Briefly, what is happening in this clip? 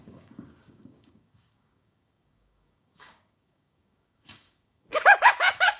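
Chihuahuas at play.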